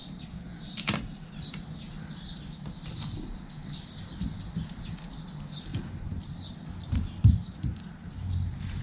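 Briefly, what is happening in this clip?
A hand rubbing and pressing a vinyl decal onto a plastic kayak hull.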